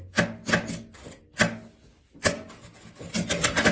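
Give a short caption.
Quilted fabric rubbing and sliding on the sewing machine table, with irregular clicks and knocks from handling. There are short stretches of steady stitching on an industrial straight-stitch machine as a patch label is sewn on.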